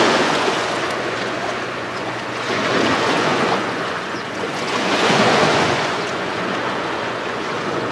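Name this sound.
ocean waves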